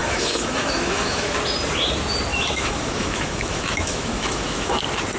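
A metal spoon clicks sharply against a ceramic bowl, twice in the second half, while a person eats. Short, faint bird chirps sound in the background.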